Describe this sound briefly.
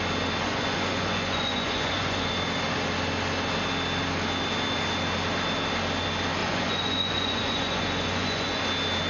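Hot spring-coiling machine winding a red-hot steel bar around its mandrel.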